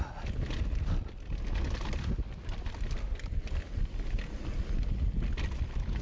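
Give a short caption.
Mountain bike descending a dirt trail at speed: wind buffeting the chest-mounted camera's microphone as a heavy, steady rumble, with tyres crunching over dirt and the bike clattering over bumps in frequent short knocks.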